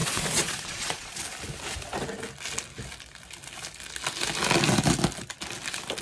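Packaging handled and opened by hand, crinkling and rustling throughout, loudest about four and a half seconds in.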